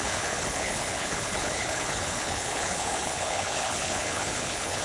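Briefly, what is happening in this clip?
DeWalt 12-inch compound miter saw running and cutting slowly through a board of ipe, a very hard, dense tropical hardwood.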